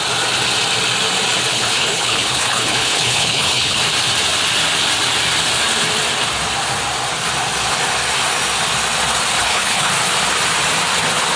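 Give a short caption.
Hornby Dublo model trains running on metal track: a steady rumble of wheels on rail with electric motor hum.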